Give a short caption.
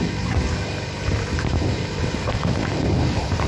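A dog mouthing and tugging a blanket in its teeth: scattered soft thumps, clicks and fabric rustling at an uneven pace.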